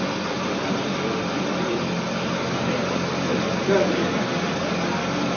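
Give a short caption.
Chevrolet Corvette ZR1's supercharged 6.2-litre V8 idling with a low, steady hum.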